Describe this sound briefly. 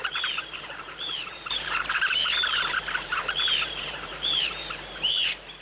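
A chorus of shorebirds calling.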